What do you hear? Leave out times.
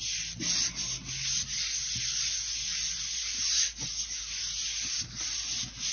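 Palms rubbing back and forth over a sheet of card stock laid on a gel plate, a dry swishing of skin on paper in repeated strokes with short breaks. The card is being burnished down to lift an alcohol-ink print off the plate.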